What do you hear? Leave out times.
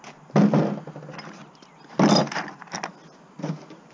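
Irregular clanking and scraping of metal parts as a stainless steel barbecue is taken apart: a string of short, uneven bursts with quiet gaps between them.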